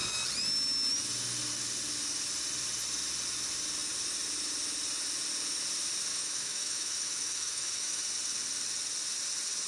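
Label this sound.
electric drill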